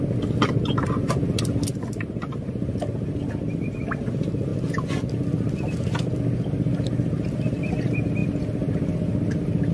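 A small boat engine running steadily, a low rumble, with scattered sharp clicks and ticks over it.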